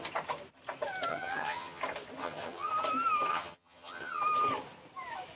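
Newborn Saint Bernard puppies crying: about five high, mewing squeals, each rising and falling over half a second to a second, with the mother's licking in between.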